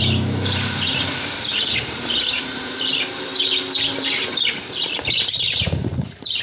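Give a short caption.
A flock of budgerigars chattering continuously, a dense mix of fast, high chirps and squawks.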